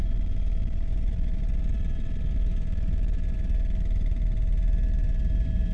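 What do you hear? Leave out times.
Helicopter in flight heard from inside the cabin: a loud, steady low rumble of rotor and engine with a constant high turbine whine on top.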